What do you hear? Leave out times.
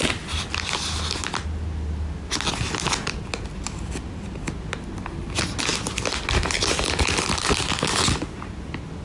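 Paper and plastic packaging being handled, crinkling and rustling in repeated short bursts as a medicine packet is opened and sorted.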